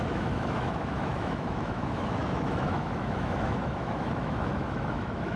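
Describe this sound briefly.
Steady rush of wind on the microphone mixed with the churning wash of a large passenger river launch moving at speed.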